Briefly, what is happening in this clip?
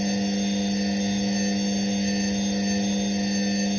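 Indesit Innex washing machine running with a steady, unchanging electric hum.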